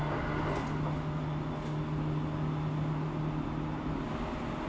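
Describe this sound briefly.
Running sound inside the motor car of a 701 series electric train, KuMoHa 701-5009 with its original unrenewed VVVF control equipment, at a steady speed.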